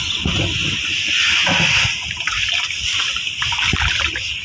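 Ladle stirring and sloshing thick laksa broth in a metal wok, loudest just after the start, over a steady hiss from the simmering pot and wood fire, with a few light clicks near the end.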